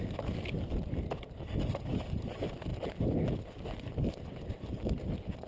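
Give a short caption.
A runner's footsteps through heather and bilberry undergrowth: an irregular run of low thuds, with rustling brush and small sharp snaps of twigs.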